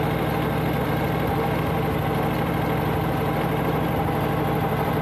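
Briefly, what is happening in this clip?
1992 Harley-Davidson Heritage Softail Classic's 1340 cc Evolution V-twin idling steadily, with no revving.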